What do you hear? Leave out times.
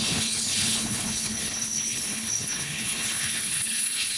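Double-stack container train rolling past, its cars' steel wheels on the rails making a steady rumble, with thin high-pitched wheel squeal coming and going over it.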